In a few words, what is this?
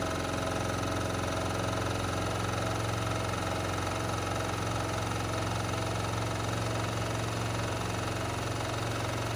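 generator engine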